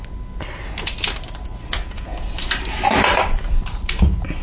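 Light scattered clicks and taps of hands handling a plastic syringe and a freshly pressed stick of moist chalk paste, smoothing it straight. The clicks come thickest and loudest about three seconds in.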